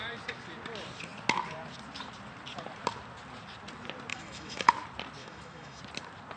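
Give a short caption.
Pickleball paddles striking plastic balls: about a dozen sharp pops, irregularly spaced, from rallies on nearby courts.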